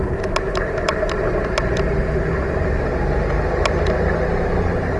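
Riding noise from an e-bike moving along a paved bike path: a steady low rumble of wind and tyres, broken by several sharp clicks and rattles.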